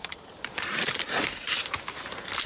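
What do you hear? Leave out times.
Cardboard box and plastic bag being handled as a car grab handle is unpacked: scattered rustling, scraping and light clicks.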